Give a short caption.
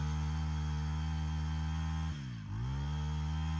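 Honda GX22 22cc four-stroke brushcutter engine running hard.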